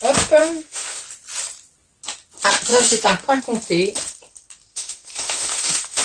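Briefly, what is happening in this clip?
Plastic bags around cross-stitch kits crinkling and rustling in short bursts as they are picked up, handled and dropped into a plastic storage box, between stretches of a woman's voice.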